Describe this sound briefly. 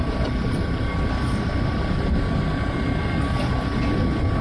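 Steady low rumble of wind and rough water around a small boat, with a faint steady high whine under it.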